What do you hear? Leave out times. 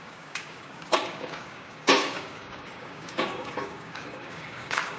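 Metal weight plates knocking and clanking as they are handled and set down one at a time to be weighed: about ten irregular knocks, some ringing briefly.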